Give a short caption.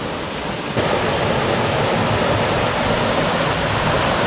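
Steady rush of a waterfall cascading down a rock face into a shallow pool.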